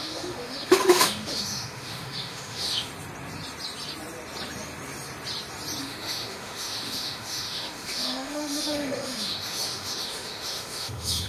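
House sparrows chirping: a steady run of short, high chirps, with a brief louder burst about half a second in.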